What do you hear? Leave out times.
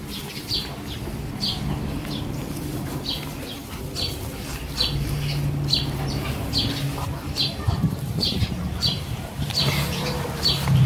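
Puppies playing and mouthing on grass.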